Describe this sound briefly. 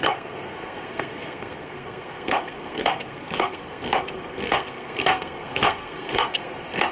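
Kitchen knife chopping a red onion on a plastic cutting board.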